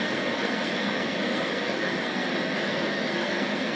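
Electrolux Time Manager front-loading washing machine running, a steady even hiss with no beat or knocks.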